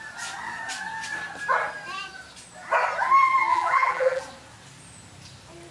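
Domestic cats yowling in an angry standoff: a long, slowly falling wail, then a louder, wavering yowl about two and a half seconds in that dies away after a second and a half.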